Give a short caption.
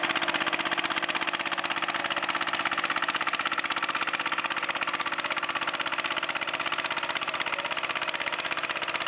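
Single-cylinder diesel engine of a 101B-3 walking tractor running steadily under load, driving a ditcher attachment that cuts a trench.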